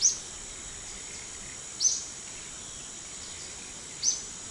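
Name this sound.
bird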